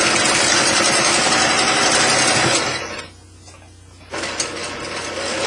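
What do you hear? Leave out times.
Sewing machine running at speed in free-motion quilting, stitching through the quilt layers in a rapid steady rhythm.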